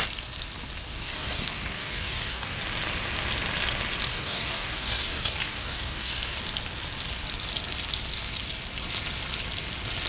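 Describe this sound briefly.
Beef steaks frying in a 10-inch cast iron grill pan: a steady crackling sizzle.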